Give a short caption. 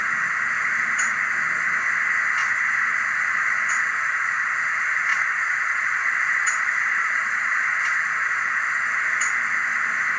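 Sound decoder of a Bachmann GWR 94XX pannier tank model playing steam locomotive sounds through its small onboard speaker.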